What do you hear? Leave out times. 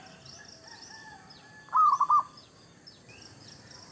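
Zebra dove (merbuk, perkutut) cooing.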